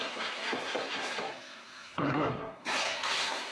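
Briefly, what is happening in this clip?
A spoon stirring and scraping wet plaster adhesive in a plastic bowl, in quick rhythmic strokes; the mix is still too wet.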